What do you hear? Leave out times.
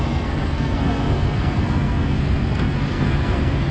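Fishing trawler's engine humming steadily, with wind buffeting the microphone and sea water rushing past the stern.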